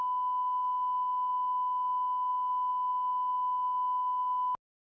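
Steady 1 kHz reference test tone, one long unbroken beep, the line-up tone that goes with colour bars. It cuts off suddenly near the end.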